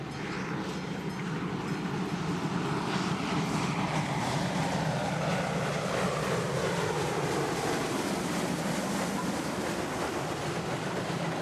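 Steam locomotive passing close while hauling a passenger train, followed by its coaches rolling by on the rails. The sound grows louder about one and a half seconds in and stays loud.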